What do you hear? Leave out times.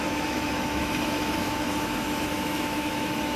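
TIG welding arc on steel, run from a stick welder with a 2% lanthanated tungsten and argon shielding.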